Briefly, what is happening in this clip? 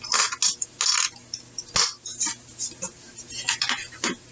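Metal binder clips and small spring clips being pulled off glued paper pockets and dropped onto a cutting mat: about a dozen irregular clicks, snaps and clinks.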